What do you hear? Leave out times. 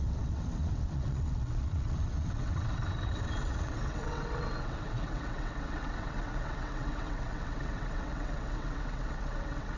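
Steady low engine and road rumble heard inside a taxi's cabin.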